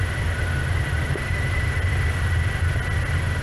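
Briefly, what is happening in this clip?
Wind rushing over the microphone of a paraglider in flight: a steady low rumble, with a faint high whistle that wavers slowly up and down in pitch.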